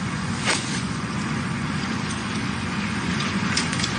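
Golf wedge striking the ball on a fairway approach shot: one crisp, sharp click about three-quarters of a second in, over a faint steady outdoor background.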